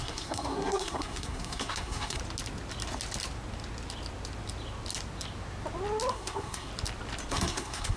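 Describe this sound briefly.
Hens clucking.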